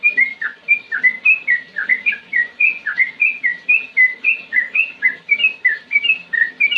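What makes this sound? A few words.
bulbul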